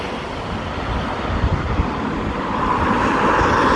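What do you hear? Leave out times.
Two road vehicles passing one after the other, each swelling up and fading away, with wind gusting on the microphone.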